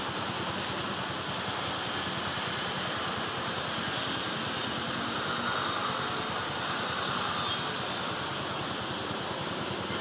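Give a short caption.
Road traffic of cars and motorcycles, a steady hum of engines and tyres.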